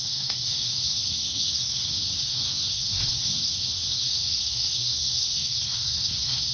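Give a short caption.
Loud, steady insect chorus in summer grass, with a low rumble underneath.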